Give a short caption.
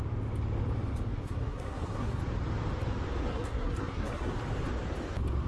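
Motorcycle riding along a rough dirt-and-gravel road: the engine runs steadily under a constant low rumble of wind and tyres on the loose surface.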